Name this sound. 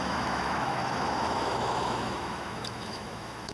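vehicle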